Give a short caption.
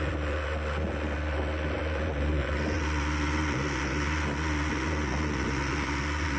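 Tourist road train driving along a street, its engine running steadily, with road and wind noise, heard from on board a passenger carriage.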